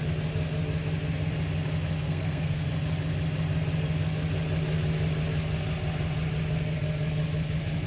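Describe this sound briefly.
Chevrolet pickup-based tow truck's engine idling.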